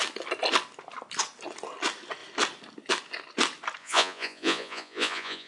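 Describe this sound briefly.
A person chewing crunchy kimchi close to the microphone: a continuous run of wet crunches.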